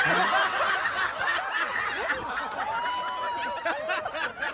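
A crowd of onlookers laughing and chattering, many voices at once, with one voice holding a long high note around the middle.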